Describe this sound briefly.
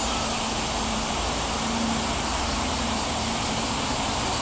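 Steady background hiss with a few short, high bird chirps.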